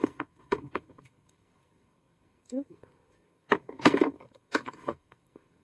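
A rubber stamp and a clear acrylic stamping block being handled on a craft desk: a few light clicks, then a cluster of louder knocks and taps about three and a half seconds in.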